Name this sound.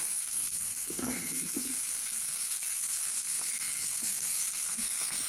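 frying food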